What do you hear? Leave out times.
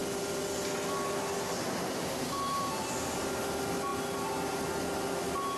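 Vertical machining center milling a 45° chamfer into the edge of a steel plate with a 50 mm chamfer cutter spinning at 1000 rpm: a steady machining noise with a constant hum.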